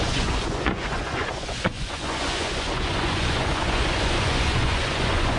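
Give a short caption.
Wind buffeting an action camera's microphone, mixed with the rushing hiss of water spray thrown up by a wakeboard carving across the water. The noise is steady and loud.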